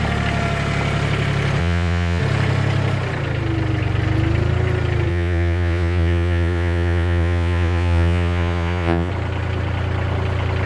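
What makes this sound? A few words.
tractor engine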